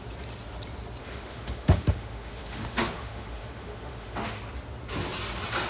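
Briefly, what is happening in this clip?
Eating sounds: a fork clicking and scraping against a bowl.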